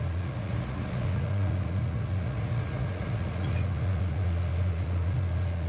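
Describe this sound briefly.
Slipform concrete paver running as it lays the slab, a loud, steady low drone that holds an even pitch throughout.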